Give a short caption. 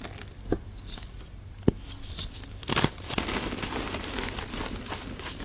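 Hands crushing blocks of re-formed gray gym chalk, mixed with charcoal, into loose powder: dry crunching and crumbling throughout, with sharp cracks here and there as chunks snap apart.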